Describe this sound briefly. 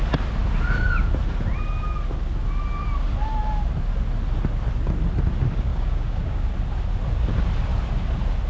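Wind rumbling on the microphone over small waves washing against a stone seawall, with a few groups of short whistled notes coming and going.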